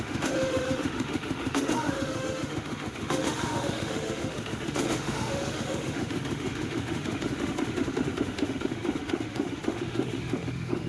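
Dongfeng S1135M single-cylinder diesel engine running steadily, with a sharp click about every second and a half during the first half, each followed by a short falling ring: the odd noise the engine is being checked for. Near the end the running sound deepens into a lower steady hum.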